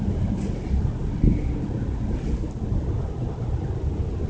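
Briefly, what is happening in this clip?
Wind buffeting the camera microphone outdoors: a steady low rumble that rises and falls irregularly.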